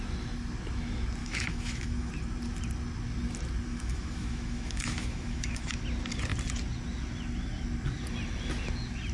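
Birds chirping in the background over a steady low hum and rumble, with a few light clicks of a metal fork against a plate.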